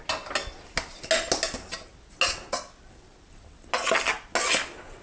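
Steel kitchen utensils knocking and scraping against a steel bowl: a string of short clinks and clatters, the loudest about one and a half seconds in.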